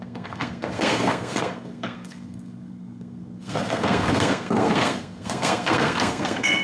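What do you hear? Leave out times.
Paper grocery bag rustling and crinkling in irregular bursts as groceries are pulled out, with boxes and bottles knocked and set down. A steady low hum runs underneath.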